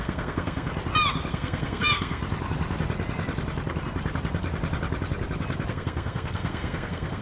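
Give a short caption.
Background street ambience: a steady low rumble.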